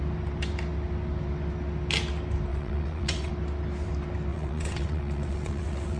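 A few sharp mouth clicks and smacks from a pet monkey eating fruit, the loudest about one and a half seconds in, over a steady low hum.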